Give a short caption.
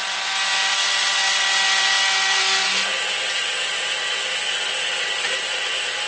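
A single-serve personal blender's motor runs steadily, blending banana, apple, oat milk and ice cubes into a smoothie.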